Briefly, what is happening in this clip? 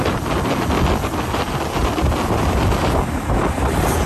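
Wind buffeting a microphone on a moving road vehicle, over steady engine and tyre noise.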